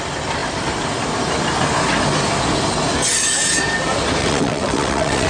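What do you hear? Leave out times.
Heritage steam train running past another train.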